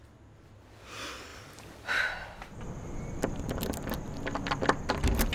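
A short breathy rush of noise about two seconds in, then a set of keys jangling and clicking at a door lock and knob in a quick run of small metallic rattles.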